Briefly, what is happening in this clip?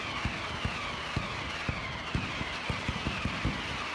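Stadium pyrotechnics going off: a run of sharp bangs.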